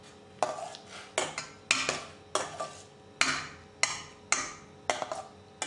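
A ladle stirring chopped pineapple in water in a stainless steel pan: one knock at the start, then, about half a second in, a run of scraping knocks against the pan, about two a second, each with a short ring.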